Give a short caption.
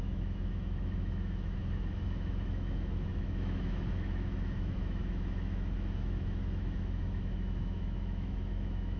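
Heavy wrecker truck's diesel engine running steadily at a constant speed.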